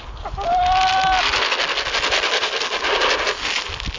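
Chicken feed poured out and scattering onto the ground: a dense, rapid crackling patter from about one and a half seconds in. Just before it, one of the chickens gives a short single-pitched call.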